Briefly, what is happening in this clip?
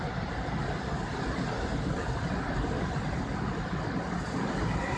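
Seoul Metro Line 4 electric subway train arriving at a station.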